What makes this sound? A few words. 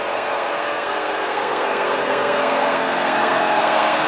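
motor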